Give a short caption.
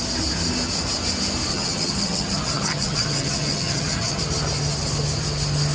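A steady, high-pitched chorus of insects chirring without a break, with a steady low hum underneath.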